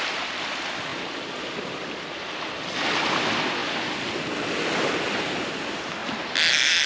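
Surf washing on the beach: a steady rush of waves that swells about two and a half seconds in, with wind on the microphone. Near the end comes a brief burst of hiss and a dull thump.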